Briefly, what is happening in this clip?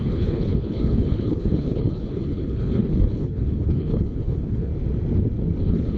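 Steady wind rumble on the microphone of a motorcycle-mounted camera while riding at road speed, with the motorcycle's engine running underneath.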